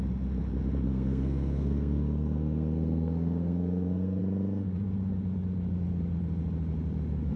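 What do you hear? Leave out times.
2016 Suzuki Hayabusa's inline-four engine pulling up through the revs.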